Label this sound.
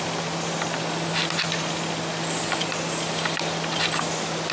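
twigs snapping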